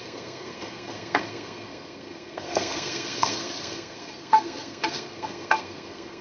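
A wooden spatula scrapes butter-fried garlic out of a frying pan into a pot of rice and lentils, with a brief sizzle about two and a half seconds in. About six sharp knocks with a short ringing tone follow as the spatula and pan are tapped against the metal pot.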